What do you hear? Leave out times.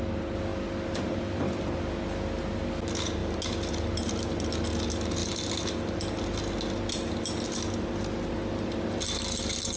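Ice cubes clinking against a tall glass as iced milk coffee is stirred with a straw.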